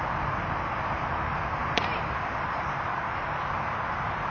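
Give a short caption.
Steady rushing outdoor noise on the microphone.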